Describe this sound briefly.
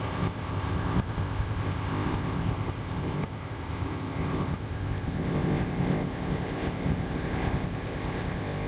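Steady road and engine noise inside a moving car's cabin, with a constant low hum.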